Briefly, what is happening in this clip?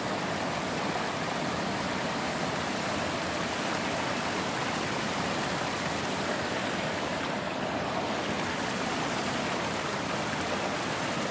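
Water of a shallow stream pouring over small rock cascades: a steady, loud rush of falling water.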